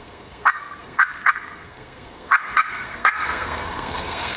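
Turkey calling made by a hunter: two quick series of three short, sharp, high notes, the second series about a second after the first, some of the notes trailing briefly into a held tone.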